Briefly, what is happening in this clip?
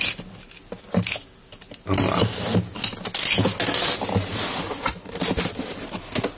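Utility-knife blade slitting packing tape on a cardboard shipping box, with scraping, tapping and rustling of cardboard as the box is turned and its flaps opened. The sharp clicks and scrapes come in spells.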